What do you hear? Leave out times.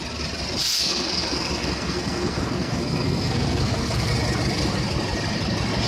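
Container freight train passing close by: the diesel-electric locomotive's engine grows louder as it approaches and goes past.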